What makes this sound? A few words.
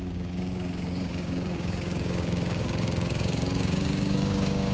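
lawn mower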